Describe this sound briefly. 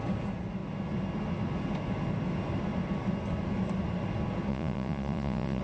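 Cabin noise inside a Boeing 737 taxiing after landing: the jet engines running at taxi power as a steady low hum, with the cabin air hiss over it.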